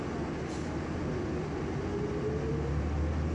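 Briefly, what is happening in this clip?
A 2012 New Flyer Xcelsior XN40 CNG bus in motion, heard from inside: its Cummins Westport ISL G engine and Allison transmission run under road noise.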